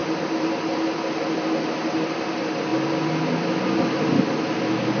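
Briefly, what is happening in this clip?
Car engine idling with a steady hum, heard close to the tailpipe.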